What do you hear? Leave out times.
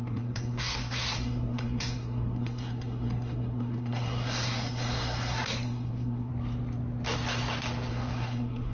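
Electric drill spinning a ball-type cylinder hone inside an engine bore, honing the cylinder wall to a cross-hatch.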